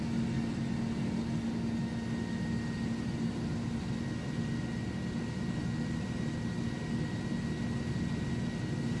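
Fan blower running steadily: an even rush of air with a steady low hum and a faint high whine.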